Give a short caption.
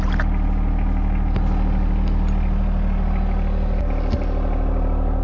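John Deere 1025R compact tractor's three-cylinder diesel running steadily.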